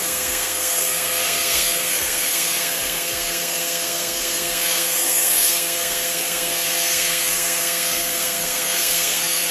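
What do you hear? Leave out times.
Pressure washer running steadily, its motor and pump humming under the hiss of the water jet spraying across wet outdoor carpet.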